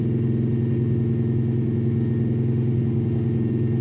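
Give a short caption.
Old red pickup truck's engine running loudly at a steady speed.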